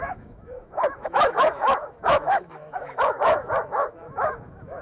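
Several dogs barking and yelping over one another, with a rapid run of loud, sharp barks starting about a second in.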